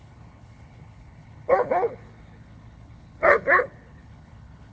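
A dog barking amid rough play with other dogs: two pairs of quick barks, the second pair about a second and a half after the first.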